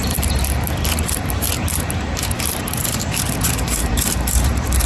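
Spiral tire reamer being twisted in and out of a puncture in a car tire's tread, giving faint, irregular scratchy rasping as the steel tool rubs against the rubber to widen the hole for a plug. A steady low rumble lies underneath.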